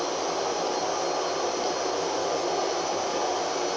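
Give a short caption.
A steady, loud mechanical whirring drone, like a motor running, unchanging throughout.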